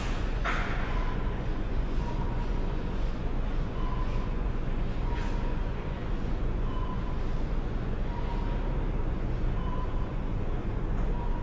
Чоп, у вокзала - at chop's train station - at chops train station
spending time 4am
Закарпатська область, Україна, 27 March